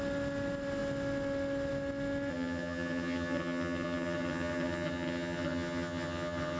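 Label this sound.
motorcycle engine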